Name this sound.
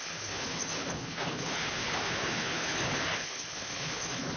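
packaging machine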